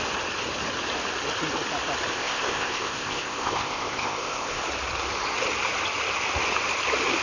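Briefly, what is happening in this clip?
A dense mass of fish churning and splashing at a pond's surface in a feeding frenzy, a continuous rushing slosh of water.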